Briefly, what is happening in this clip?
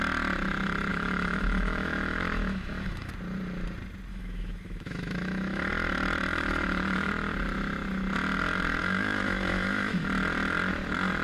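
Dirt bike engine under way on a sandy trail, its pitch climbing and dropping again and again as the rider works the throttle and shifts gears.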